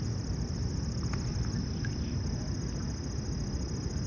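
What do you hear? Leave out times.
Insects chirring steadily in a high, unbroken trill over a constant low rumble, with a few faint ticks now and then.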